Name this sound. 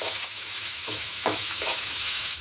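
frying vegetables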